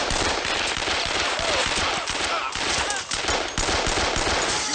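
Sustained rapid machine-gun fire: a dense, unbroken string of shots.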